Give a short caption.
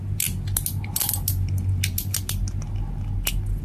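Small metal clicks and taps from a metal EDC slider fidget being handled and unscrewed with a precision screwdriver.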